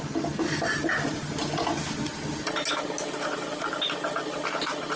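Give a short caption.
Screwdriver working the cover screws out of a Lakoni 900-watt inverter welder's sheet-metal case: faint scraping and small metal clicks.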